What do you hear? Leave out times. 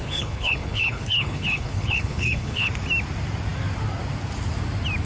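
Duckling peeping.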